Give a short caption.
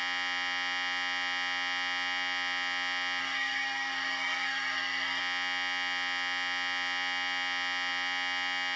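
Electric hair clippers running continuously with a steady, even buzz.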